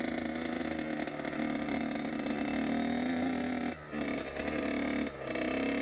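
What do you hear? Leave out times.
Dirt bike engine running at part throttle on the mounted camera's bike as it rides slowly.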